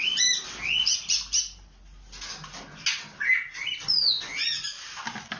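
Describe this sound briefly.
Parrots calling: a steady run of short squawks and chirps, many of them rising and falling in pitch.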